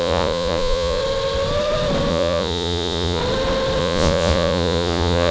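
Eachine TS215 racing quadcopter's brushless motors whining in flight, the pitch dipping and rising again as the throttle is worked, over a rough hiss of noise.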